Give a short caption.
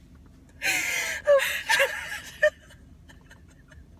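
Women laughing hard.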